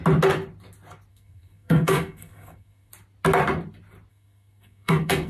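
Part-filled plastic bottle flipped onto a wooden table, landing four times about a second and a half apart. Each landing is a quick double knock.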